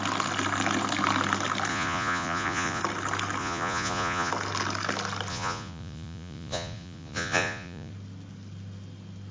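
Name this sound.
liquid pouring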